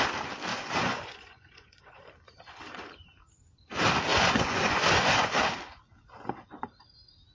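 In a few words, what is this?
dog biting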